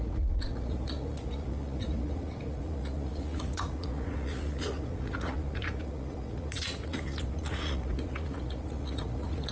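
Close-miked chewing and biting of food, with scattered short crunchy clicks, the sharpest about three and a half and six and a half seconds in, over a steady low hum. Two dull thumps come right at the start.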